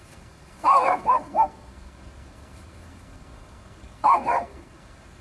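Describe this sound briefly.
Shih Tzu barking.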